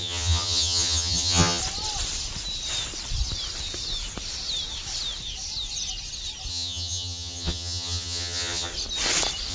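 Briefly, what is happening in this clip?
Field ambience: many small birds chirping high and fast throughout.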